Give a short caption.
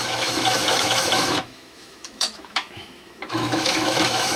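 Electric sewing machine running as it stitches through several thick layers of burlap and nylon webbing.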